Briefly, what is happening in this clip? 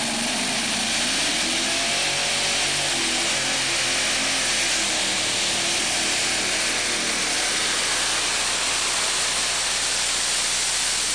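Modified pulling tractor's several supercharged engines running hard at high revs, a loud, dense engine noise whose pitch wavers up and down.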